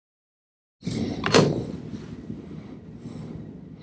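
Dead silence for about a second, then handling sounds as a tulle fabric print studded with small 3D-printed plastic dots is lifted off the printer's build plate: one sharp click or scrape about half a second after the sound starts, then faint, uneven rustling.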